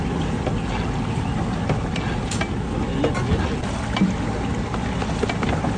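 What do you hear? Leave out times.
A large aluminium pot of pav bhaji gravy boiling hard over a gas burner, a steady rumbling bubbling noise. A long metal ladle stirring it gives short knocks against the pot now and then.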